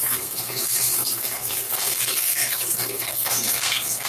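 Rice patties frying in hot oil in a stainless steel pan: a steady sizzling hiss with frequent small crackles and pops.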